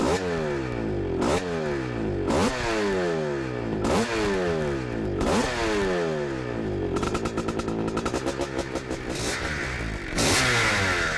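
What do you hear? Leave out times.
1981 Maico 250 reed-valve two-stroke dirt bike engine being revved again and again in quick throttle blips, the pitch climbing and dropping back each time.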